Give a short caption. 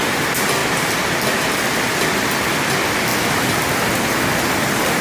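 Steady rain pattering on the corrugated metal roof and walls of a covered railway platform and corridor.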